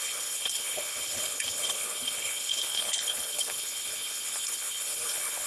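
Small clicks and taps of a screwdriver and phone parts being handled during a smartphone repair, with one sharper, louder click about three seconds in. A faint steady hum runs underneath.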